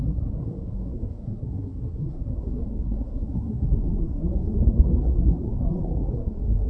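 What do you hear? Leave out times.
Thunder in a rainstorm.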